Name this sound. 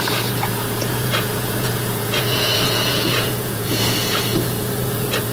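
room noise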